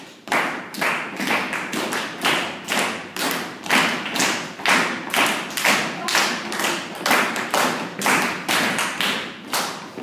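A group clapping hands together in a steady rhythm, about two to three claps a second, as a body-percussion exercise; the clapping stops near the end.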